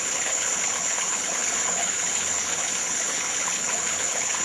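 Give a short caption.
Steady high-pitched drone of a forest insect chorus, one unbroken even tone, with faint scattered ticks.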